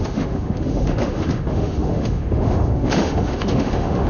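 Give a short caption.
Mountain coaster cart running along its steel rail.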